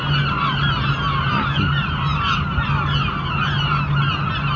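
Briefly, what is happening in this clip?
A big flock of gulls calling at once overhead, a dense and unbroken din of overlapping squawks: a seagull squabble, which the filmer puts down to crows hassling the gulls. A steady low hum runs underneath.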